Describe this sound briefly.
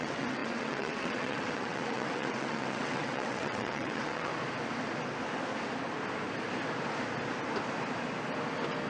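Caterpillar excavators, a CAT 352 F among them, working on a demolition site: diesel engines and hydraulics running steadily with a wavering whine over a dense mechanical din.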